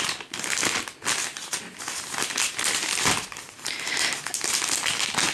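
Thin plastic gift bags crinkling and rustling irregularly as hands handle and open them.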